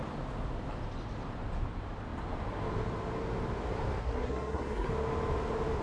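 Jeep Renegade driving slowly, with a steady low rumble of engine and tyres on the road. A faint whine comes in about halfway through.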